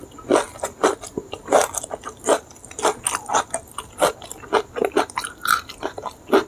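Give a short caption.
Close-miked mouth sounds of a person eating spicy mutton curry and rice by hand: steady wet chewing broken by many loud, crisp crunches of raw red onion and green chili.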